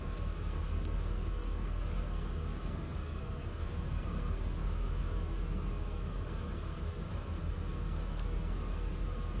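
Steady low hum and hiss of background room noise, with a faint steady tone above it.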